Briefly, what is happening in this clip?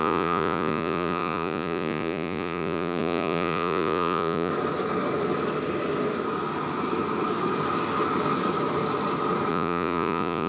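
Propane weed-burner torch burning steadily, a continuous rushing flame noise as the wand is worked over the weeds.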